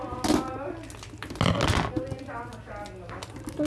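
Crinkling of a foil Pokémon card booster pack being handled and pulled at, with sharp crackles about half a second in and again near two seconds in. Faint voices are heard between them.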